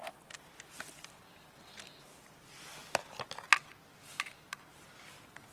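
Cats eating dry kibble from a plastic tub: scattered sharp crunches and clicks, with a few louder ones about three to three and a half seconds in.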